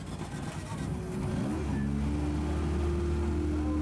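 Car engine revving briefly, then running at a steady pitch from about halfway through.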